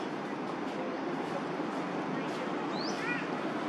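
Outdoor ambience: a steady hiss-like background with two short, high rising chirps, one at the start and one about three seconds in.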